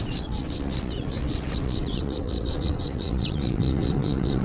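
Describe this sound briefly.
Steady high-pitched insect trill, pulsing rapidly without a break.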